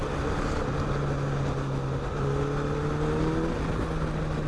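Suzuki Hayabusa's inline-four engine running at a steady cruise, heard from the rider's seat over a constant rush of wind and road noise. Its note climbs a little for about a second midway, then settles back.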